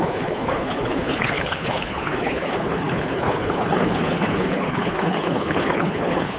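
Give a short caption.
Steady rush of water pouring over a small waterfall, close by and loud.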